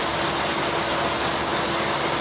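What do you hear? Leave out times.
Iseki rice combine harvester running steadily while it cuts rice, a continuous engine and machinery noise with a constant low hum.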